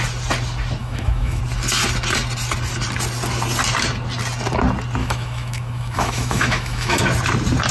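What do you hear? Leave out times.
Paper and a pad being handled and laid out on a hard tabletop: rustling and scattered light taps and clicks.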